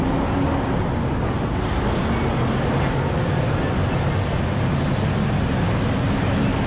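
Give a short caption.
Heavy diesel engines running in a steady low drone.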